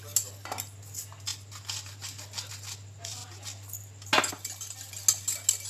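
A utensil stirring and scraping in a pan of cream sauce, with repeated small clinks against the pan and one louder knock about four seconds in, over a steady low hum.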